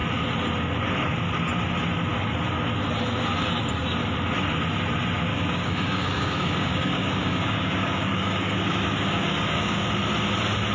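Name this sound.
bus horn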